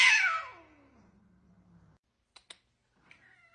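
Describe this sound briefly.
Domestic cat yowling.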